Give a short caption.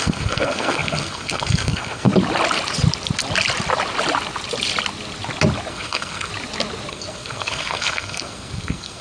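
Canoe paddling.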